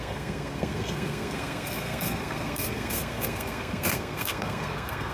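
Steady low background rumble with a sharp knock about four seconds in and a fainter click just after: a kitchen knife cutting through crab-leg shell onto a plastic cutting board.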